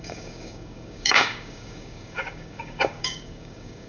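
Jar of Nutella being opened by hand: a sharp knock about a second in, then a few light clicks of the plastic lid being handled and set down.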